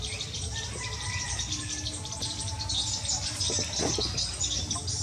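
Birds chirping against a steady high insect buzz, with a few short whistled notes scattered through.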